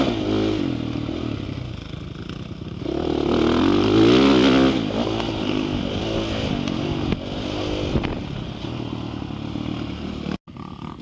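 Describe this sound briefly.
Motocross dirt bike engine revving up and falling back again and again as it is ridden hard round a dirt track, heard close up from the rider's helmet camera.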